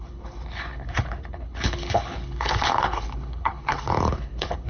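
Pages of a large hardcover picture book being handled and turned: a series of short paper rustles and flaps, the loudest about two and a half seconds in.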